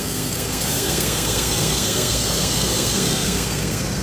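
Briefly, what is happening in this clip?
Countertop blender motor running steadily.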